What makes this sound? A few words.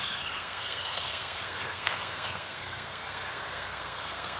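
bird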